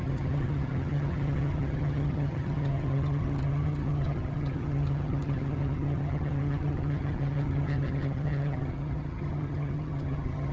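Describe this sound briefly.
Doosan DL250 wheel loader's diesel engine running steadily, heard from inside the cab, its pitch rising and falling as it works.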